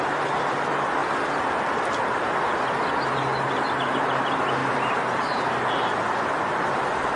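Steady outdoor background noise with a faint low hum, a few faint bird chirps in the middle and a sharp click near the end.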